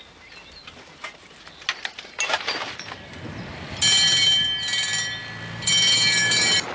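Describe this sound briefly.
An electric bell rings in two bursts.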